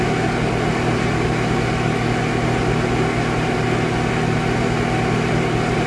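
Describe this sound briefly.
Electric fireplace running: a faint, steady mechanical hum with a low buzz, without any crackling.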